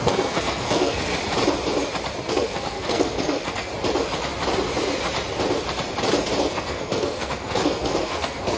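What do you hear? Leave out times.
Trains passing on the main line.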